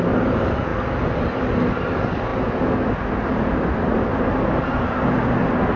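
British Airways Airbus A380's four Rolls-Royce Trent 900 jet engines climbing out at takeoff thrust: a steady jet rumble with a faint low hum.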